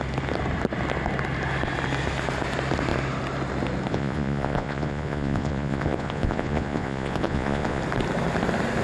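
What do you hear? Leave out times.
Heavy rain pattering on pavement and floodwater.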